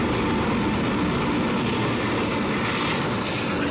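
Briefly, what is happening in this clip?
Express passenger train passing close by, its air-conditioned coaches' wheels running over the rails.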